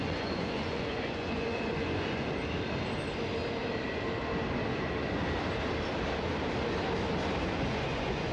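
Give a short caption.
Enclosed autorack freight cars rolling past on jointed track: a steady, loud noise of steel wheels on rail.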